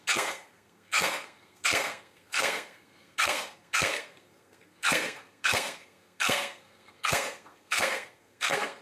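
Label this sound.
gel blaster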